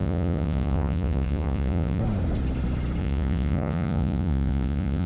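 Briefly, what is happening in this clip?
Kawasaki ZX-10R inline-four motorcycle engine running under way, heard from just behind the bike.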